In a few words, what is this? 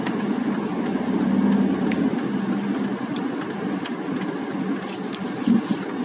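siren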